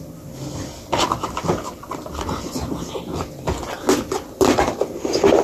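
A clear plastic food tub and its lid being handled, with sharp plastic clicks and knocks, mixed with soft squishing of play putty.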